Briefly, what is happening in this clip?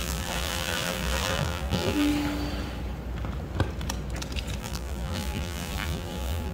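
A wet, soapy paste of baking soda and toilet-bowl cleaner being worked and squeezed, with soft, irregular crackling and squishing and scattered sharp clicks.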